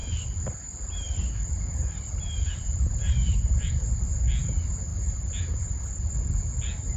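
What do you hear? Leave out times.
Steady high-pitched drone of insects in the grass and trees.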